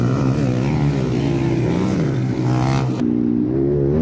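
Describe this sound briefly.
Several motocross bikes racing on a dirt track, their engines revving up and down over the jumps.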